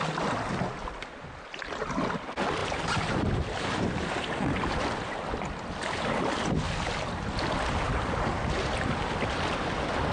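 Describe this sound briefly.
Kayak paddle strokes dipping and splashing in a flowing river, over rushing water and wind on the microphone.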